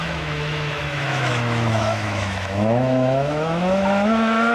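Renault Clio RS rally car's engine coming off the throttle, its pitch falling into a corner, then revving hard as it accelerates out about two and a half seconds in, the pitch climbing and staying high.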